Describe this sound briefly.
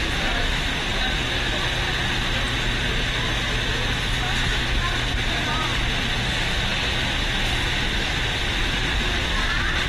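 Steady outdoor background noise with a low rumble and faint scattered voices.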